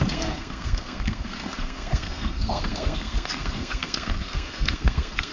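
Horse hooves on a soft, muddy dirt trail at a walk, heard close from the saddle: an irregular run of dull thuds and light clicks from the ridden horse and the horses ahead.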